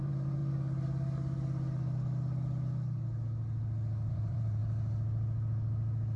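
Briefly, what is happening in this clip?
Swapped 6.0-litre LQ9 V8 of a GMC Sierra pickup, heard from inside the cab while driving.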